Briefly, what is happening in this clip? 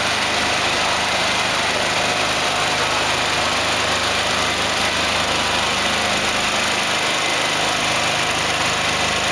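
Heavy-haulage prime mover's diesel engine running steadily at low revs, without any rise or fall.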